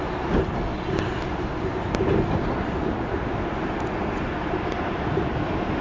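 Steady engine and road rumble heard from inside a moving vehicle, with a few faint ticks or rattles.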